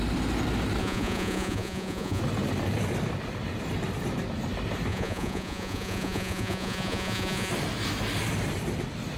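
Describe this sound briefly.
Container freight train passing close by.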